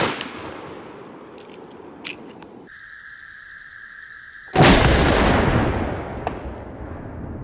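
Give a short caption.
Mossberg 835 12-gauge pump shotgun firing a 2.5-ounce (1,082-grain) hollowpoint slug.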